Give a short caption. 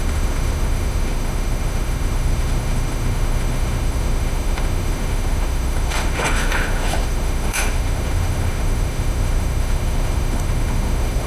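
A metal spatula and fork cut into and lift a baked egg casserole in a cast iron Dutch oven.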